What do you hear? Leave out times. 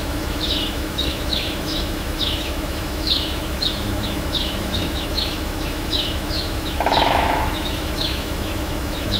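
Small birds chirping continuously.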